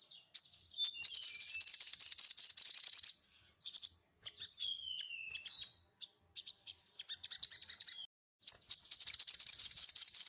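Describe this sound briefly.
Caged male olive-backed sunbird (sogon) singing loudly in long bursts of very fast, high-pitched trills broken by short falling notes, with a couple of brief pauses.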